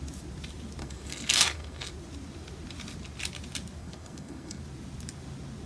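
Paper sticker being handled on a planner page: one short crinkle of paper about a second in, then a few faint light taps as the sticker is pressed down.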